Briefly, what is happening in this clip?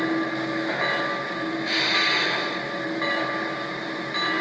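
Onboard sound system of a Lionel O-gauge Pennsylvania Railroad M1a steam locomotive model, playing standing-locomotive sounds.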